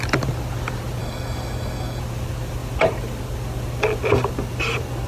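A wide plastic boba straw punched through the sealed plastic film on a bubble tea cup: one sharp pop about three seconds in, then a few softer clicks and rustles as the straw is pushed down into the cup.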